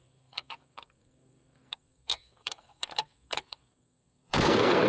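Sharp metallic clicks of a bolt-action .577 Tyrannosaur rifle being loaded with a 750-grain round and its bolt worked. About four and a half seconds in comes a single, very loud gunshot from the rifle.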